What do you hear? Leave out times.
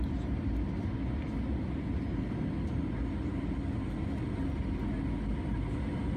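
Steady loud rumble of a jet airliner's engines and rushing air heard inside the cabin on final approach, with a faint steady whine above it.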